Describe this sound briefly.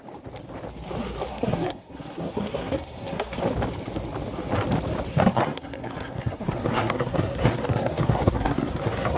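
Cyclocross bike ridden over bumpy grass and dirt, with an on-bike camera's microphone picking up an uneven rumble, rattling knocks from the bike and wind buffeting.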